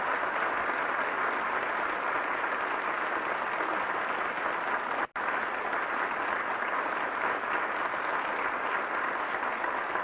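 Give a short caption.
Audience applauding steadily in a concert hall.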